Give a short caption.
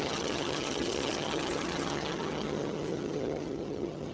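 British Rail Class 33 diesel locomotive with its Sulzer eight-cylinder engine approaching and passing underneath.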